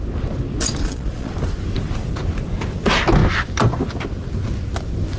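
Driver's door of a 2007 Mercedes-Benz C350 4Matic being opened: a few clicks and a louder clunk about three seconds in, over a steady low rumble.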